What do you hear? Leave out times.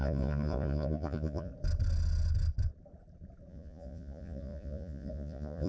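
A scuba diver breathing underwater through a regulator.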